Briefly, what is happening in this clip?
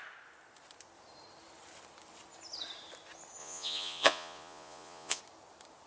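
An axe striking wood.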